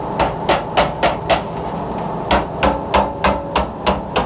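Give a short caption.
Wooden mallet beating galvanized sheet steel over a steel square-tube form, folding the edge of a sheet-metal tray.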